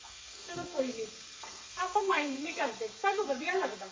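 Sliced onions frying in oil, sizzling steadily as a wooden spatula stirs them around the pan. From about half a second in, a voice is heard over the sizzle and is the loudest sound for most of the rest.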